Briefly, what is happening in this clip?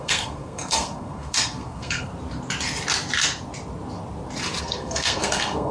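Irregular metallic clicks and scrapes, about a dozen, as a pressure regulator is handled and screwed onto the valve of a small welding gas cylinder.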